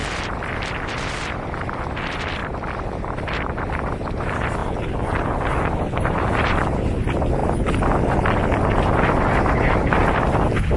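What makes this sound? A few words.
footsteps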